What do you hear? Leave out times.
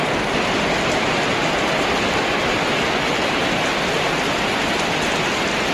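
Heavy storm rain pouring down in a loud, steady rush, heard from inside a large hall.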